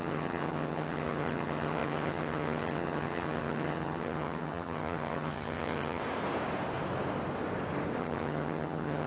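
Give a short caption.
Chase boat running at speed across a lake: a steady rush of water and wind buffeting the microphone, with a low boat-engine hum that comes and goes.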